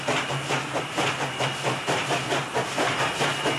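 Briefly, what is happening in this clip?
Central Railroad of New Jersey #113, a 0-6-0 steam switcher, passing close by while working hard, with rapid rhythmic exhaust beats that grow louder as it draws level.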